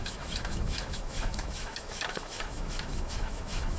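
AB Suppressors Raptor suppressor being spun by hand onto a rifle's threaded barrel: metal threads rubbing, with scattered small clicks and one sharper click about halfway through. A low rumble runs underneath.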